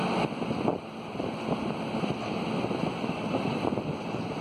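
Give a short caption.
Steady rushing wind noise on the microphone over the rumble of a departing express train.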